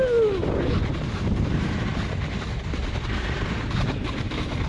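A steady siren-like tone drops in pitch and dies away within the first second. Then there is a rough, steady rumble of a snowscoot's boards sliding over snow, with wind on the microphone.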